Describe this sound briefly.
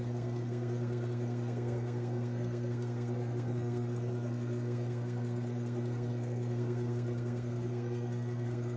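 Grizzly G9972Z metal lathe running with its chuck spinning. It gives a steady hum with a strong low drone and a few fainter higher whining tones, unchanged throughout.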